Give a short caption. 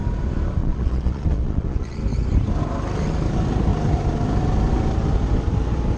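Go-kart engine running hard, its pitch rising and falling as the kart accelerates and slows through the corners, heard from a camera mounted on the kart.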